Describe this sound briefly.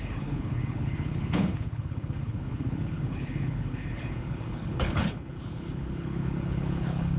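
Engine of a truck-mounted pile-boring rig running steadily while it drills a foundation hole.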